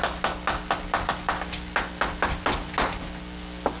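Chalk tapping and scratching on a blackboard as a formula is written: a quick, irregular run of sharp taps, several a second, thinning out near the end.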